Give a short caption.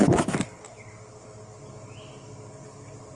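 Puffing on a cigar.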